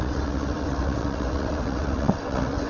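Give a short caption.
Diesel freight locomotives passing close by, their engines giving a steady low rumble with scattered clicks from the wheels over the track.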